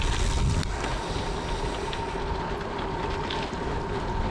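Steady rumbling wind and road noise of a bicycle riding along a road, with a thin steady whine underneath and a sharp click a little under a second in.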